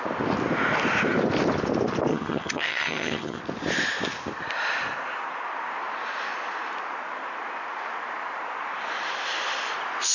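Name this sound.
footsteps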